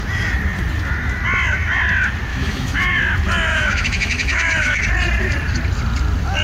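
A flock of crows flying overhead, giving repeated harsh caws from several birds at once, with a brief rapid rattling call about halfway through. A steady low rumble runs underneath.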